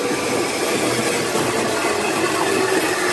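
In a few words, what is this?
model train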